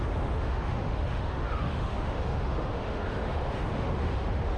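Steady wash of ocean surf, with wind buffeting the microphone as a low rumble.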